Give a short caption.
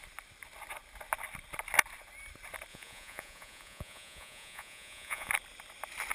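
Sea water sloshing and splashing around a camera held in the surf, with scattered sharp clicks and knocks.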